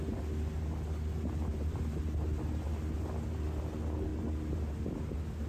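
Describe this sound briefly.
Small canal tour boat's engine running steadily, a constant low drone, with wind noise on the microphone over it.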